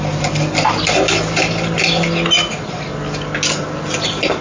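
Metal forks clinking and scraping on ceramic plates as people eat: a run of short, light clinks, irregular in timing.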